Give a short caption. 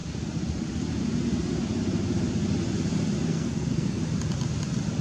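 Steady low rumbling noise that does not stop.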